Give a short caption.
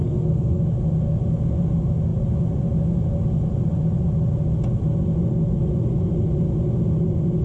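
Luxaire gas furnace running.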